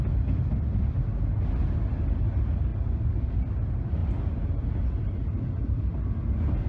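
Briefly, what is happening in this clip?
Freight train of autorack cars rolling past.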